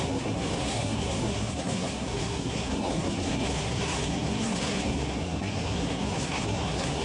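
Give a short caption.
Passenger train running at speed, heard from a carriage window: a steady rumble of wheels on the track with the clickety-clack of rail joints.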